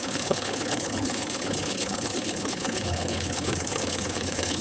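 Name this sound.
sewing machine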